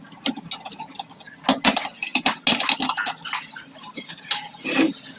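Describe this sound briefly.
Scattered light clicks and taps of circuit boards and ribbon cables being handled and fitted into a sheet-metal monitor chassis.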